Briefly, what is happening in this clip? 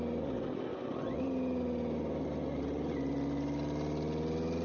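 1983 Yamaha XJ900's air-cooled inline-four engine running under way. Its note dips and climbs as the bike slows and speeds up, broken several times by gear changes, with a steady rush of wind over it.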